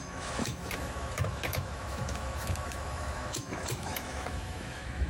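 Irregular sharp clicks and light metallic clanks of hand tools being handled at a car wheel, about fifteen in all, over a steady low background rumble.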